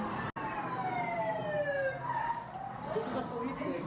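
A siren wail falling steadily in pitch over about two seconds, after a brief dropout about half a second in.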